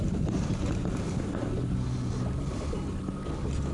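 Wind on the microphone over a low steady drone, with a few sharp light clicks in the first second and a half as a spinning reel is handled and wound.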